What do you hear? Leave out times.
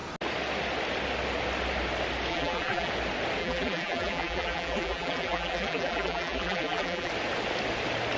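Steady rushing of a shallow river running over a stony bed.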